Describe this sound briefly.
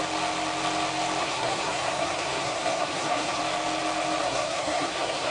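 Milwaukee M12 cordless jigsaw cutting across a pine 2x4, its blade running at a steady buzz through the wood.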